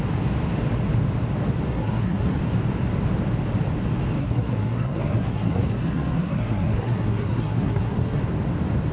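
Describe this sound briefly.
Steady interior running noise of an N700S Shinkansen car travelling between stations: an even, low rumble from wheels on rail and the air rushing past, unchanging throughout.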